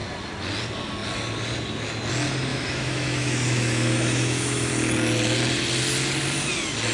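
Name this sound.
tractor engine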